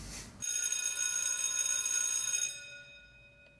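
A ringing tone made of several high pitches that starts suddenly about half a second in, holds steady, and fades away over the last second.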